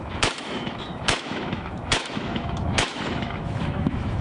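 Rock Island VRBP-100 bullpup 12-gauge semi-automatic shotgun fired four times in quick succession, a shot roughly every second.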